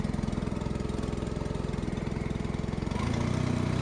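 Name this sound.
engine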